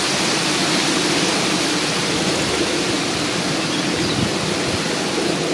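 Steady outdoor background hiss, even and unbroken, with no distinct calls or events.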